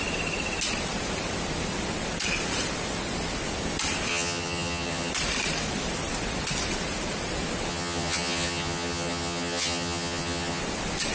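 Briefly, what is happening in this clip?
A metal hand tool striking into a packed sand-and-gravel bank.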